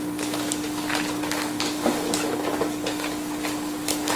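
Shiny silver wrapping paper crinkling and rustling in a child's hands as she works it loose from a gift box, in scattered small crackles.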